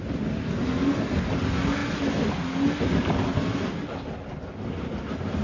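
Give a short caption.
Lifted Jeep Wrangler's engine revving under load as it climbs a rocky, muddy hill.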